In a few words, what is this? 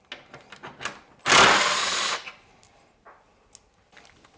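power drill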